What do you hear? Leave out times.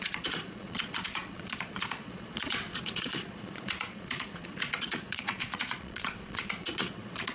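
K28 backlit mechanical gaming keyboard being typed on.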